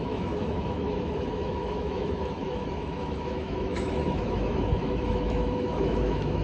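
Industrial machinery running steadily: a constant hum and whine over a low rumble, with a single sharp metallic click about three and a half seconds in.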